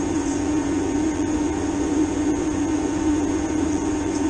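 TIG welding arc held steadily on thin steel, fusing two pieces without filler wire: a constant electric hum with a hiss over it, unbroken throughout.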